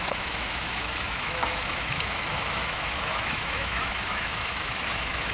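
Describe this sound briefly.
Steady rushing noise of a large chemical train fire burning at a distance.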